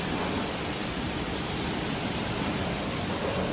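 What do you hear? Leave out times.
Ryko SoftGloss XS 2 rollover car wash spraying water and foam over a car: a steady rushing hiss with a low hum of its motors underneath.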